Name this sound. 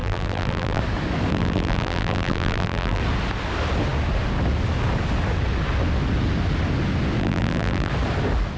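wind noise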